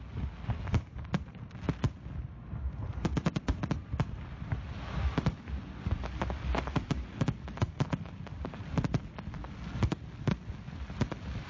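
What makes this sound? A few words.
fireworks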